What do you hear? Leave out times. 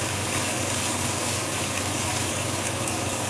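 Rice frying in a skillet on a gas stove, a steady sizzle as it is stirred, with a low steady hum underneath.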